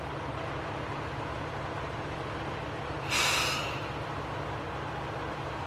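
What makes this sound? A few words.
diesel railcar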